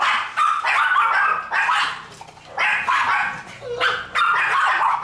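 A dog barking and yelping repeatedly, a fast run of sharp, high barks with brief gaps between them.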